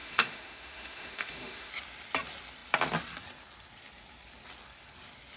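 A spatula scraping and knocking against a metal pan as onions, tomatoes and goat meat are stirred, over a low sizzle of frying. The strokes come in a cluster during the first three seconds or so; after that mostly the sizzle remains.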